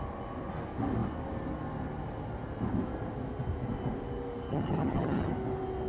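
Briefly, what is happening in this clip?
JR East E231-series motor car running, heard from inside the carriage: the whine of its Hitachi IGBT VVVF inverter and traction motors glides slowly down in pitch.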